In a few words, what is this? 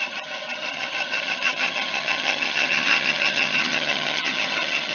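model locomotive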